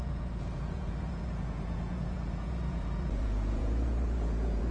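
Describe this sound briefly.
Fishing boat's engine running as a steady low rumble, mixed with wind on the microphone and sea noise; the sound changes abruptly several times.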